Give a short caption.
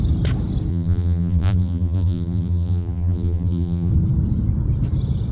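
Outdoor ambience: a steady low rumble with a faint hum, and small birds chirping again and again throughout, plus a few faint clicks.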